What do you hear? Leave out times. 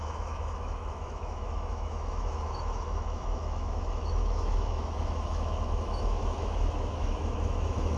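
SNCF BB 67400-class diesel locomotive no. 67558 running past.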